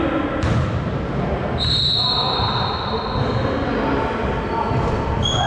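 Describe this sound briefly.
A basketball bouncing and being dribbled on a gym floor during a pickup-style game, with sharp thuds at intervals, echoing in a large hall.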